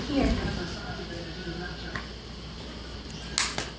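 A short, sharp crackle near the end from a paper gift bag being handled while a dog noses into it, after a mostly quiet stretch with a faint click.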